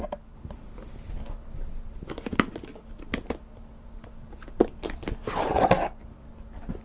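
Hands handling a cardboard jewellery box and its paper packaging: faint scattered taps and clicks, with a longer rustle about five and a half seconds in.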